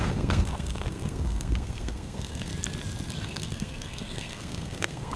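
Mesquite wood fire crackling inside a stacked sandstone rock oven, with scattered sharp pops over a low rumble.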